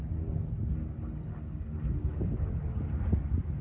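Boeing B-29 Superfortress's four Wright R-3350 radial engines running steadily in a low flyby, a hum of several pitches, with wind rumbling on the microphone.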